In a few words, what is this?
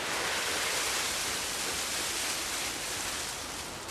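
leaves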